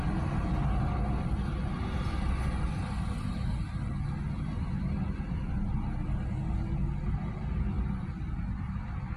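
Road traffic: cars, pickup trucks and SUVs passing on a multi-lane street, a steady wash of engine and tyre noise heavy in the low end.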